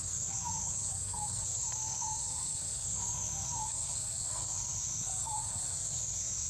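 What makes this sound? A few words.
insect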